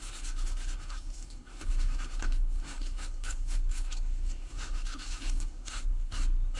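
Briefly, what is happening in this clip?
Hand sanding a filled seam on a cast resin model with a small piece of sandpaper held in the fingers.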